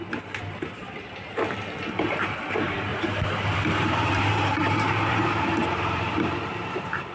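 Small clicks and taps of tools working on a circuit board as gate resistors are desoldered. A steady hiss builds through the middle, with a low hum for a couple of seconds, and a sharper click comes near the end.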